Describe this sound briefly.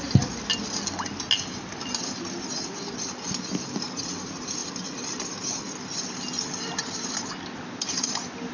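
A spoon stirring lemon water in a stainless steel pot, scraping and clinking against the metal sides.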